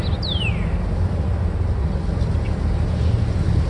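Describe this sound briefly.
Low steady rumble that slowly grows louder.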